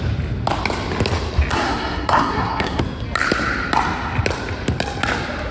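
Pickleball paddles striking a plastic pickleball back and forth in a quick rally, with the ball bouncing on a hardwood gym floor: a run of sharp pops, about two a second.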